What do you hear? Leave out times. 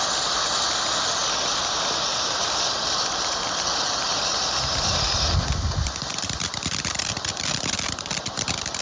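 Powerhouse Fireworks "Sapphire Showers" ground fountain burning.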